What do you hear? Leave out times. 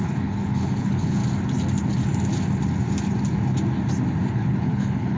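Steady low rumble of an airliner cabin on the ground, from engine and air-system noise heard from a window seat.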